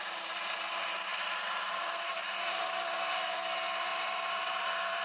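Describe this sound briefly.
Electric-powered NH-90 scale model helicopter with a 1.85 m rotor in flight: a steady electric motor whine made of several held tones over the rotor noise.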